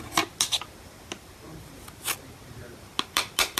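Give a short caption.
Spoon clicking and scraping against a plastic bowl of white powder.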